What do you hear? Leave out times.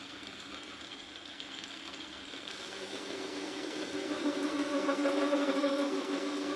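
Metal lathe running with a boring bar cutting inside a spinning workpiece, boring it out to a larger diameter.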